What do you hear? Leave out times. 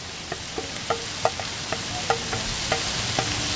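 Pork, shrimp and vegetables sizzling in a hot frying pan while chopped celery is scraped in off a plate with a ladle.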